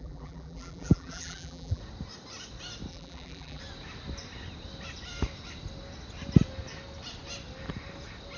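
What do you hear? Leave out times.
Birds calling in scrub.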